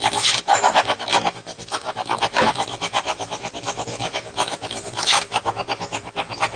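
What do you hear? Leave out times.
Mechanical pencil scratching faintly on paper in quick, short, repeated strokes.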